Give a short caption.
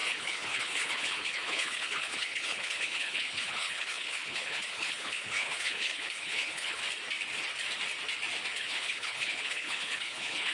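Many jacquard power looms running together in a weaving shed, making a loud, steady, rapid mechanical clatter.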